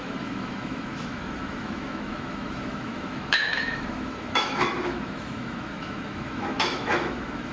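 Sharp metal-on-metal clinks and clanks from a steel bar worked against a truck tyre spreader stand: one ringing strike about halfway through, then two quick pairs. A steady low rumbling hum runs underneath.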